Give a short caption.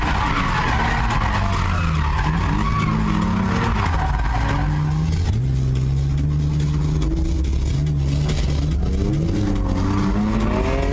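BMW E36 drift car's engine revving up and down again and again through a drift run, with tyre squeal coming and going, heard from inside the cabin.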